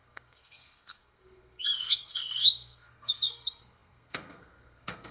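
A rose-ringed (Indian ringneck) parakeet whistling: a falling whistle about half a second in, then a run of wavering, looping whistled notes, then a couple of short chirps. A few sharp clicks come near the end.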